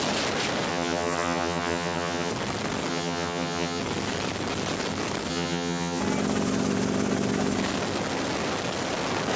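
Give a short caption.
Helicopter in flight, heard from on board: a steady noisy rush of rotor and engine.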